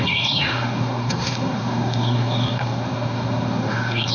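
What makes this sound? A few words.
bird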